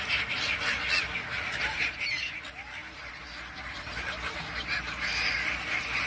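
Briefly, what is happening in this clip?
A large flock of gulls calling constantly, many overlapping harsh cries.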